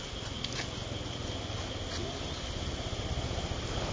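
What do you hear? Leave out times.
Outdoor ambience of a steady, high insect buzz with a few faint clicks.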